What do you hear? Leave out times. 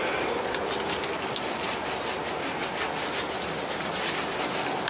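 Hands rubbing a hydrogen peroxide, baking soda and dish soap de-skunking mixture into a dog's fur: a faint, steady rubbing with small scattered clicks.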